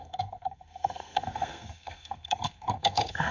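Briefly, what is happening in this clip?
Irregular small metallic clicks and scrapes of pliers and bare copper wire being bent and hooked onto an electrical outlet's terminal.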